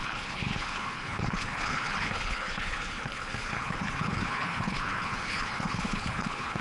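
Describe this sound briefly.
Bicycle rolling over a rough dirt forest track, with tyre noise and many irregular knocks and rattles as the bike jolts over bumps.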